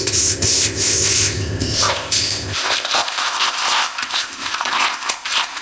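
Paint being sprayed in a run of short hissing bursts over a steady low hum. The hum stops a little over two and a half seconds in, and quick crackling and clicking take over.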